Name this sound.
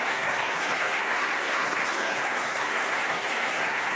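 applause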